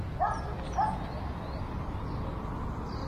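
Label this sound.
spray can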